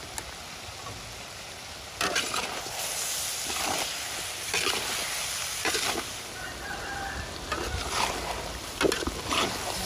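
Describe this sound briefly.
Chicken pieces sizzling in a large wok, a steady hiss.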